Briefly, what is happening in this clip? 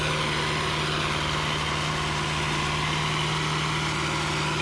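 Sonalika DI-750 III tractor's diesel engine running steadily under heavy load, pulling a trolley loaded with sand through soft ground.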